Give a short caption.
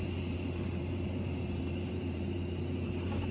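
A heavy vehicle's engine idling steadily: a continuous low drone with a constant hum above it.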